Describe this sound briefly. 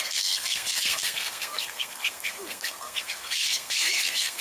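A flock of black-headed gulls on the water calling, with repeated bursts of wing-flapping and splashing as birds take off and land among them.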